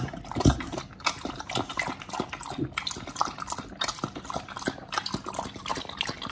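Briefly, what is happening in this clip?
Pit bull eating and lapping a wet raw meal and watermelon smoothie from a bowl: a fast, irregular run of wet mouth clicks.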